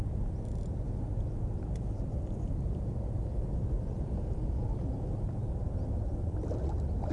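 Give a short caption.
Steady low rumble with a constant hum aboard a bass boat on open water.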